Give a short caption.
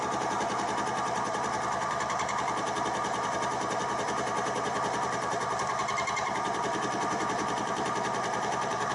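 Sieg SX2P mini mill running.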